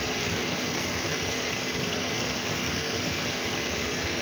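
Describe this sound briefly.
Steady, loud rushing noise with a faint constant hum underneath, the ambient drone on a ship's open bow deck.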